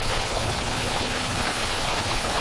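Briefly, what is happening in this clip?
Hot-water extraction carpet-cleaning wand pulled across carpet: a steady hiss and rush of suction drawing water and air up through the wand, with a faint low hum underneath.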